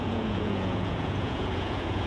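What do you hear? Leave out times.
Steady traffic noise from a busy multi-lane expressway: tyres and engines of cars, vans and trucks passing.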